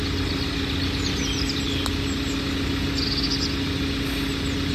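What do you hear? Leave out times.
A steady engine drone with a constant low hum runs throughout, with birds chirping now and then.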